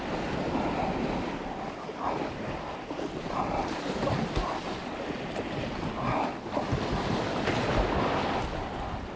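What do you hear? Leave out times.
Choppy sea rushing and splashing against a sea kayak's bow as it punches through breaking waves, with wind buffeting the microphone.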